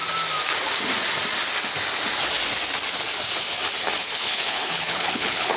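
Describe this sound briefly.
Fireworks fountains spraying sparks.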